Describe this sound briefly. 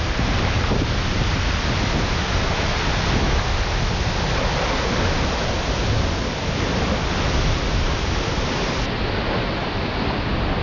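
Steady rush of water.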